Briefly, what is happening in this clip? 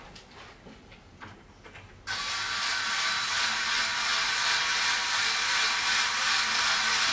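A handheld power tool working on a pine bed frame.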